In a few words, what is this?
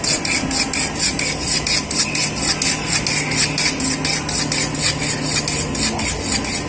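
scraping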